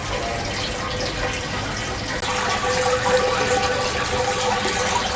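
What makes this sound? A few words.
fountain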